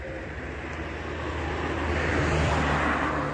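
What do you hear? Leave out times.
A car driving past close by.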